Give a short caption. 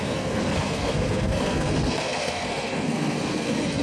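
Norfolk Southern freight train of empty pipe cars rolling past at speed: a steady, loud rumble and rattle of steel wheels on the rails.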